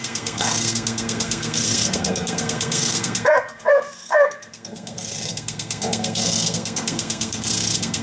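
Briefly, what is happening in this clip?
Irish Setter barking in quick bursts of three or four barks, about five bursts, at a running impact lawn sprinkler. Under and between the bursts the sprinkler ticks fast and steadily, with the hiss of its water jet.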